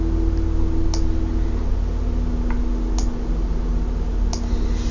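A few scattered, faint sharp clicks from operating a computer while drawing, over a steady low electrical hum.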